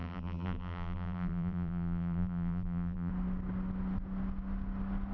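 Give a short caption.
BMW E30 3 Series race car's engine, heard from inside the stripped cabin while lapping at speed.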